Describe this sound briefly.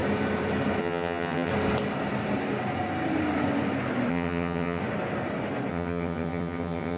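Vertical milling machine running steadily with a constant hum while a small drill is fed into a steel flange to drill a bolt-pattern hole.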